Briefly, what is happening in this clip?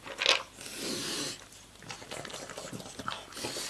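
Dog eating dry kibble from a plastic slow-feeder bowl: crunching and licking, with kibble and muzzle clicking and rattling against the plastic in irregular bursts.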